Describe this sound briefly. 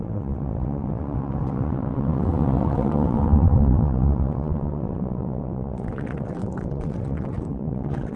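Outdoor background noise with a motor vehicle's engine.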